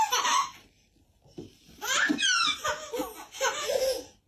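Baby belly-laughing in bursts. After about a second there is a pause, then a second bout of laughter with a high squeal that falls in pitch.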